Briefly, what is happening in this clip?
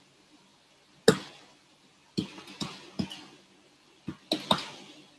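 Key presses: about a dozen short, sharp clicks at irregular spacing.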